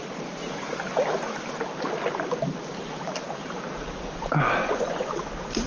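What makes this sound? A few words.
stream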